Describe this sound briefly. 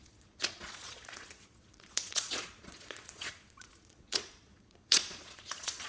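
Pink slime studded with small beads and glitter being kneaded, poked and stretched by hand. It gives irregular wet pops and clicks as trapped air bursts, with crackly stretches in between.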